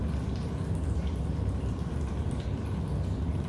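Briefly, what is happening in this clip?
Raindrops dripping into a basement: scattered, irregular small drips over a steady low background rumble.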